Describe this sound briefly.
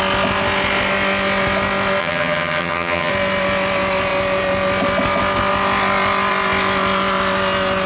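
Steam-driven sawmill machinery running: a steady mechanical hum holding several even tones, with scattered light clicks and knocks.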